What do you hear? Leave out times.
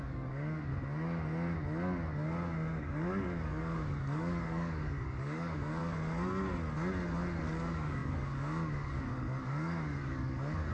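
Snowmobile engine running under throttle, its pitch rising and falling as the rider works the throttle.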